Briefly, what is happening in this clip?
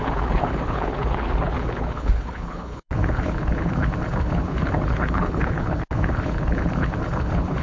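Water at a rolling boil in a glass electric kettle: a steady bubbling rumble.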